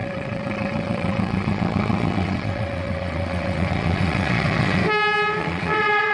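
Approaching diesel-electric freight train, CC203 and CC201 locomotives: the engines' low rumble grows steadily louder. Near the end the locomotive horn sounds twice, a short blast and then a longer one.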